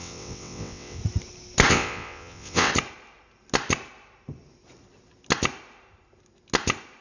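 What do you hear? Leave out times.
Electric staple gun firing staples through jute webbing into an oak chair frame.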